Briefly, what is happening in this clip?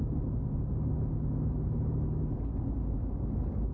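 Car running steadily up a mountain road, heard from its dashcam inside the car: a constant low rumble of engine and tyre noise.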